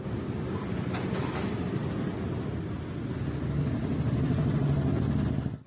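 Motorcycle engine running, growing louder over a couple of seconds before cutting off just before the end.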